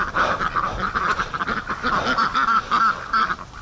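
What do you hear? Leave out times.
A flock of Pekin ducks quacking, many short calls overlapping one another.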